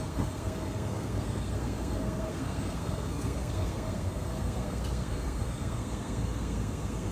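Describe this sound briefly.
Cabin noise of a Boeing 757-200 taxiing after landing.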